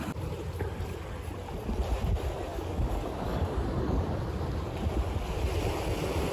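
Sea waves washing and breaking in rough conditions, with wind buffeting the microphone; the surf swells louder near the end.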